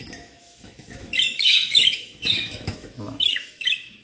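Budgerigars chirping: three short bursts of high chirps about a second and a half, two and a half and three and a quarter seconds in.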